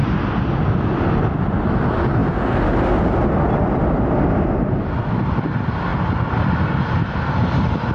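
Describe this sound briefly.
Boeing 787-9 airliner's jet engines rumbling through the landing rollout as the aircraft slows on the runway, the noise swelling and easing a few times.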